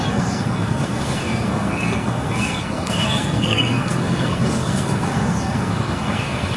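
Ambience with a steady low rumble, over which small birds give short chirps every second or so.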